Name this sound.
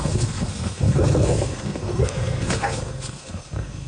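lion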